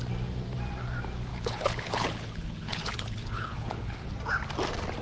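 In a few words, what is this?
fish splashing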